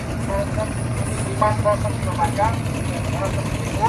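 Outdoor ambience with a steady low engine hum and faint, indistinct voices in the background.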